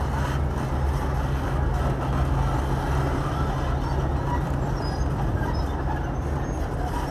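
Diesel engines of working excavators and dump trucks running steadily with a low drone. The drone's note shifts slightly about five and a half seconds in.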